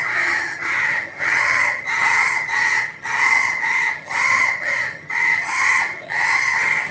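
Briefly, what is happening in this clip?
House crows cawing harshly as they mob a barn owl.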